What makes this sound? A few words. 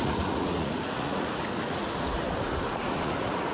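ocean waves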